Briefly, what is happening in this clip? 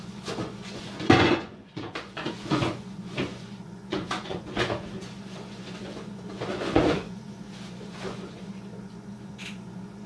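Kitchen cupboards and drawers being opened and shut while their contents are rummaged through, giving irregular knocks and clattering of pots and utensils. A steady low hum runs underneath.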